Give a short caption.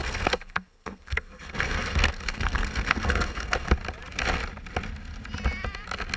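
Plastic sled sliding down a snowy hill, heard right at the sled.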